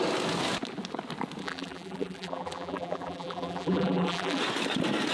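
Molten metal pouring from a tilted foundry ladle, crackling and spattering as sparks fly. About three and a half seconds in, a louder stretch of dense rushing noise cuts in abruptly.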